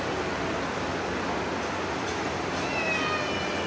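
A steady background hiss. About three seconds in comes a brief high-pitched cry with a slight downward slide in pitch, like a meow.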